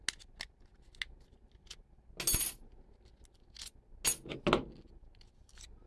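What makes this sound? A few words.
utility blades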